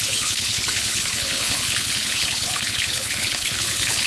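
Prawn curry simmering and sizzling steadily in a pan as its added water and lime juice cook down.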